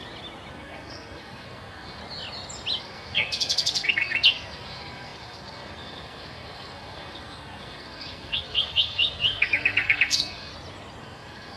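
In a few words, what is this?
bird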